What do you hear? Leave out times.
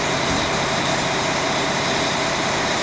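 Vlexx BR 622 (Alstom Coradia LINT) diesel multiple unit running steadily while standing at the platform.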